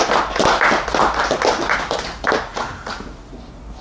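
Audience clapping after a talk, the separate claps easy to pick out, thinning out and stopping about three seconds in.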